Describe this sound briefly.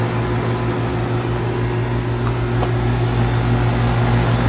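A 2001 Carrier 10 SEER 2.5-ton central air conditioner's outdoor condenser starts up.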